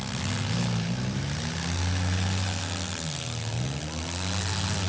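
Demolition derby car engines running and revving in the arena, their pitch rising and falling several times, with a dip and climb near the end.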